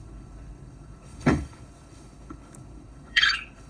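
Handling noise from a hand-held plastic tricorder toy: one sharp clack about one and a half seconds in, then a short higher-pitched rasp and a click near the end.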